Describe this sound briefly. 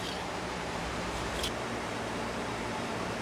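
Steady mechanical hum with a few faint clicks.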